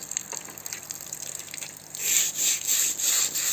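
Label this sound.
scrubbing brush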